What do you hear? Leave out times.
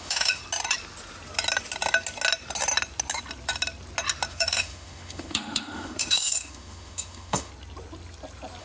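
Spatula scraping and tapping yogurt out of a plastic bowl over an aluminium cooking pot.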